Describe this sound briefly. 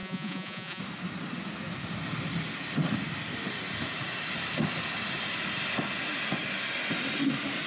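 1948 Robert Stephenson & Hawthorns saddle tank steam locomotive moving slowly closer, steam hissing from its open cylinder drain cocks, the hiss growing steadily louder.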